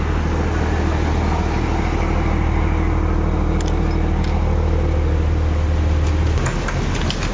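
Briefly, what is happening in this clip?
Diesel engine of a 1989 Eagle coach pulling the fully loaded bus away.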